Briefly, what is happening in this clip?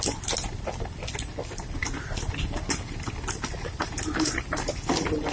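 Running shoes slapping and scuffing on asphalt as a stream of runners passes close by.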